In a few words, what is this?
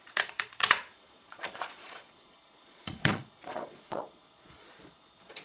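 paper punch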